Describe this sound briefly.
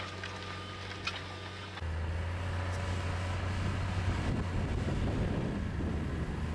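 New Holland T7040 tractor's six-cylinder diesel engine running under steady load while pulling a plough, a steady low drone.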